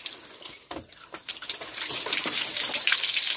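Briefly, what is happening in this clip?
Water running and splashing in spells.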